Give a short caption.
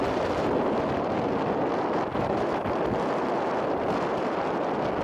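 Steady rush of wind buffeting the microphone, mixed with the road noise of a moving vehicle; no distinct engine note or other event stands out.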